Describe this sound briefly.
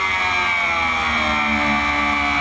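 Stock Honda CBR600RR inline-four engine heard from onboard at racing speed, its pitch rising and falling over and over as the rider works the throttle through the corners, over a steady rush of wind noise.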